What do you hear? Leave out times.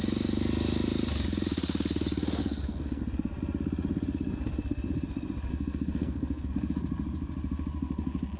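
Single-cylinder four-stroke Honda XR dirt bike engine running under way along a rough dirt trail, heard from the rider's seat.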